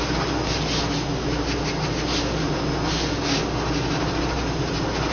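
Pencil drawing on paper: a run of short, irregular strokes of graphite scratching across the sheet, over a steady low hum.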